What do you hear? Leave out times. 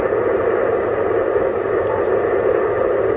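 Yaesu FT-710 HF transceiver's speaker giving a steady hiss of static on the 10-metre band, with a couple of faint short beeps. The owner puts the noise down to interference spikes from his solar inverter.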